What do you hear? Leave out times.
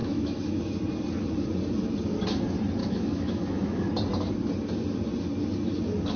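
A steady low rumbling roar at a street-food cooking stall.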